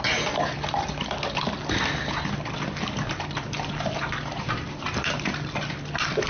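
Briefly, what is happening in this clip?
Dogs eating strands of spaghetti from a hand, with quick wet chewing and smacking clicks.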